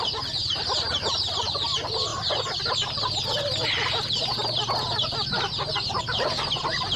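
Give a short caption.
A flock of chickens clucking, over a steady high chorus of many chicks peeping.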